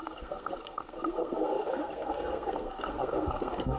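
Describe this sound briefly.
Water sloshing and gurgling around a camera held underwater in shallow sea, with scattered sharp clicks.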